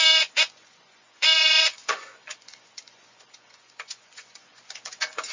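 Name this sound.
desoldering gun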